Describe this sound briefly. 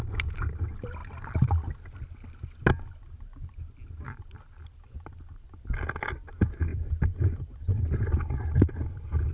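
Underwater noise through a submerged camera.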